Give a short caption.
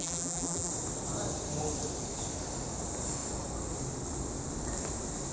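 Steady high-pitched hiss over a low rumble.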